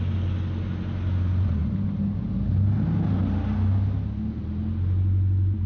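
BMW E30's engine and exhaust running at low revs as the car rolls slowly past, a steady deep note that swells a little in the middle.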